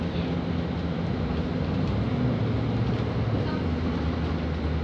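Volvo B7RLE bus's diesel engine and drivetrain heard from inside the passenger cabin as the bus drives along: a steady low engine drone over road noise. About four seconds in, the engine note drops to a lower pitch.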